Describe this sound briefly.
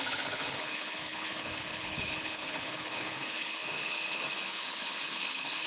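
Power drill spinning a rotary brush on a fiberglass rod inside a metal dryer vent pipe, its motor whining steadily as the brush scrubs the pipe.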